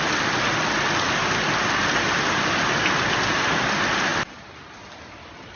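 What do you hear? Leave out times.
Heavy rain falling into rows of water-filled plastic buckets and basins, a dense steady hiss with the odd louder drop.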